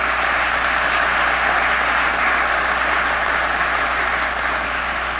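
A congregation applauding: steady clapping that eases off gradually near the end.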